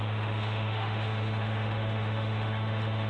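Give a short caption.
Motor scooter engine running at a steady cruising drone, one low note that barely changes, under a constant rush of wind and road noise.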